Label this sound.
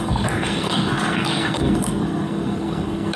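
snooker balls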